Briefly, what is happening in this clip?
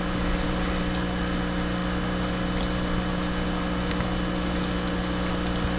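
Steady electrical mains hum and hiss from the recording setup, with a few faint mouse clicks.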